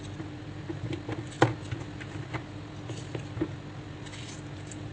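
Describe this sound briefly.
Tomatoes being cut by hand with a kitchen knife over a plastic colander: scattered sharp clicks and soft taps as the blade cuts through and the pieces drop in.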